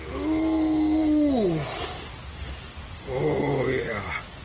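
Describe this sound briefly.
A man grunting and groaning with effort as he pushes through a set of ring dips: about eight separate strained vocal sounds, some short, some drawn out with a falling or wavering pitch.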